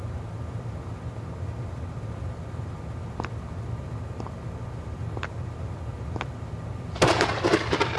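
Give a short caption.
A steady low rumble runs throughout.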